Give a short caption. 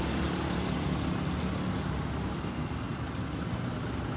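Steady road traffic noise from a busy street, with a few sharp clicks scattered through it.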